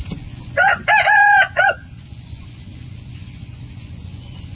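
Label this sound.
rooster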